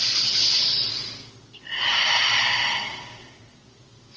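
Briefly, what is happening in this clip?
A woman breathing slowly and audibly while holding a yoga pose.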